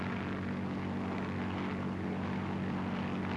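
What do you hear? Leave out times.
Steady engine drone heard from inside a vehicle's cabin, unbroken and even in level, with brief voice sounds over it now and then.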